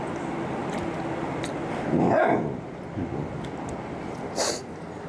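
A dog barks once, about two seconds in, with a short sharp noise about two seconds later.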